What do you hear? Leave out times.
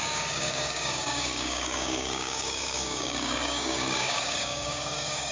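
Electric 700-size RC helicopter spooling up from the ground.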